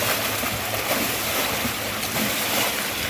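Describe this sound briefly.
Shallow, fast-flowing river water rushing steadily around a vehicle standing in the current.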